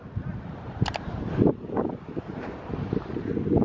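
Wind buffeting a handheld camera's microphone outdoors, a rough low rumble, with two sharp clicks about a second in.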